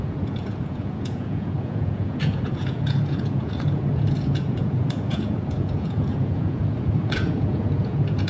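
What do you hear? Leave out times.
Thin metal strips cut from a used drink can crinkling and clicking as they are bent and folded by hand, in irregular clusters of small clicks over a steady low hum.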